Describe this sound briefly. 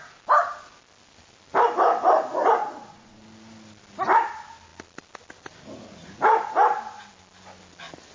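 A dog barking in clusters of quick barks.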